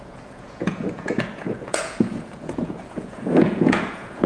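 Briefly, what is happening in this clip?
Hands handling Ethernet cables and a small plastic router: scattered sharp clicks and knocks as RJ45 plugs go into ports and the router is moved, with short stretches of cable rustling between them.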